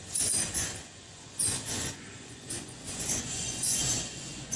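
Hands rubbing and patting oil into a child's hair and scalp: a run of short, irregular scratchy rustles, about six in all.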